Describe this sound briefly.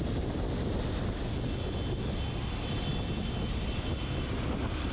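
Honda X-Blade 160's single-cylinder engine running steadily while the motorcycle is ridden along at road speed, heard from the rider's seat together with steady wind and road noise.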